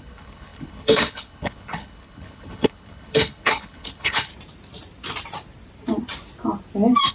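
Clothes hangers clicking and knocking against a metal wardrobe rail as garments are pushed along and re-hung: a string of sharp, separate clacks, the loudest a little over half a second in and again near the end.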